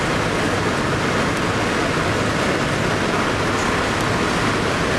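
Steady drone of a B-17 bomber's four Wright R-1820 Cyclone radial engines in level flight, heard from inside the fuselage.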